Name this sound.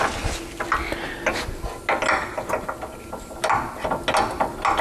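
hand tools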